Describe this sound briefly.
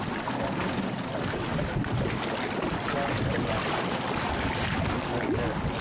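Wind buffeting the microphone over choppy open sea, with water sloshing against a boat's hull and a few light knocks.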